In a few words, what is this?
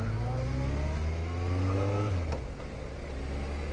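motorcycle engine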